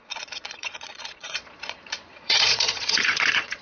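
Sped-up hook-pulling strength test on a crane scale: rapid light ticking and clicking of the loaded hooks, shackles and chain, then, about two and a half seconds in, a loud burst of metallic clatter as the CNC-machined steel test hook gives way at about 126 kg and the rig rattles loose.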